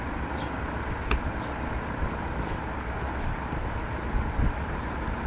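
A handful of separate computer keyboard keystrokes, spaced a second or more apart, deleting a mistyped word. Under them runs a steady low background rumble.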